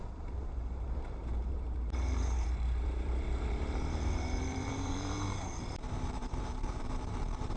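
The Vitacci Raven 250's 229cc air-cooled engine running under way, with heavy wind rush over the microphone. In the middle it rises in pitch for a few seconds as the bike accelerates.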